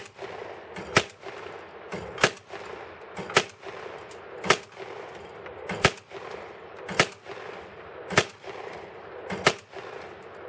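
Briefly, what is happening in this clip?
Mossberg 930 semi-automatic 12-gauge shotgun fired rapidly at hand-thrown clay targets, about a dozen shots in all.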